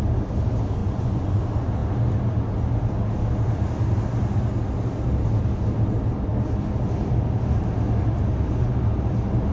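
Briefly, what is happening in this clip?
Steady low rumble of a vehicle on the move.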